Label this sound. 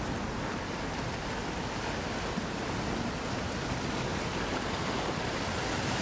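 surf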